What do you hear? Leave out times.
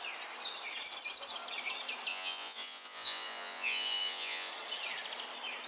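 Small birds singing.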